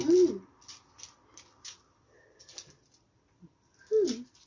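Small plastic bags of round resin diamond-painting drills handled in the fingers, giving light crinkles and clicks of the beads. Two short wordless voice sounds, about half a second in and near the end, are the loudest sounds.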